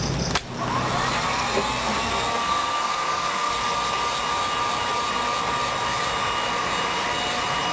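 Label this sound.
heat gun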